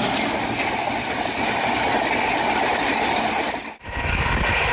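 WDM-3D ALCo diesel locomotive and its train rushing past at speed. About four seconds in the sound drops out briefly and gives way to the low rumble and wheel clatter of a train heard from on board.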